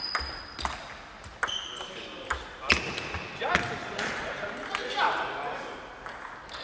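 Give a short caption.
Table tennis balls clicking on tables and bats in an echoing hall, in irregular runs of sharp knocks, many with a short high ping.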